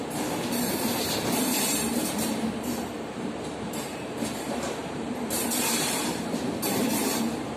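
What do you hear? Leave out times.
Passenger train coaches rolling slowly past as the train pulls out of the station. The wheels run over the rails with a steady low hum and repeated sharp clacks at irregular intervals.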